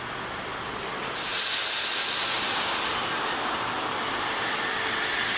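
Sydney Trains OSCAR electric multiple unit pulling away from a station platform: a steady rumble, then a sudden loud hiss about one and a half seconds in that carries on, and near the end a rising whine as the train gathers speed.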